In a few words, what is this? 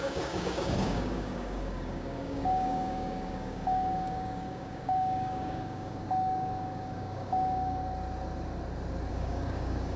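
car engine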